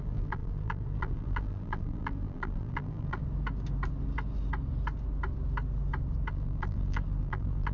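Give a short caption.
Inside a Mercedes Actros truck cab, the engine and tyres rumble steadily at low speed.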